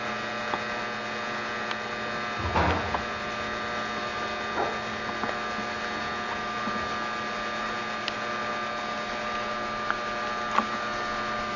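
Steady electrical hum, with a few light clicks and a short rustle about two and a half seconds in from hands handling a metal fuel-line fitting as it is threaded together by hand.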